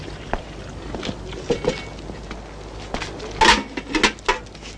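Scattered knocks and clinks of cups and tableware being handled as coffee is served, the loudest about three and a half seconds in.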